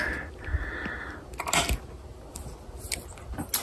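A sharp electrical click about halfway through, and a smaller click near the end, as power is switched on through the pre-charge resistor to the electric tractor's motor controller. A faint steady high whine dies away in the first second and a half.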